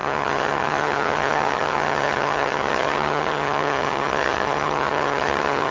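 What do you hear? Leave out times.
Steady vehicle running noise, engine and road rumble with a constant low hum and no change in pitch.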